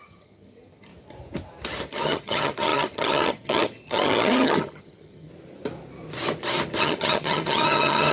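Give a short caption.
Cordless drill/driver driving wood screws into pine boards, four screws in turn. Each begins with a few short trigger pulses.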